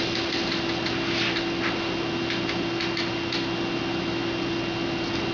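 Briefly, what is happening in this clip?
Small sharp clicks and taps from chinchillas in a wire-mesh cage.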